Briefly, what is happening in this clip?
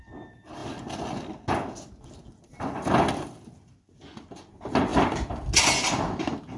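Livestock bleating.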